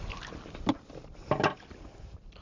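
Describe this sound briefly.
A few sharp knocks and clatters as a freshly caught fish and fishing tackle are handled against a boat's side, over a steady low rumble.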